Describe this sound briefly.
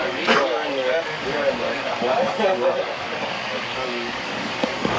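Steady hum and hiss of a submarine control room.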